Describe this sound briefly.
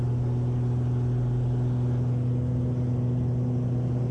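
The Extra 300S's Lycoming six-cylinder engine and propeller droning steadily, heard from inside the cockpit.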